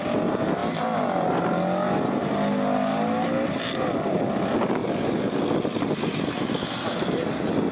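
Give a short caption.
Subaru drag car accelerating away down the strip.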